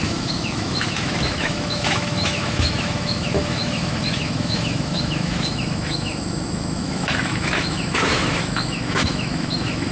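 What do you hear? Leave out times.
Steady high insect drone with a quick, repeated chirping call over it, and scattered sharp clicks and knocks of handwork.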